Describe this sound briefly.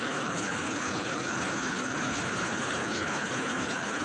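R160A subway car running on the New York subway, heard from inside the car: a steady, loud noise of wheels on rail and motors.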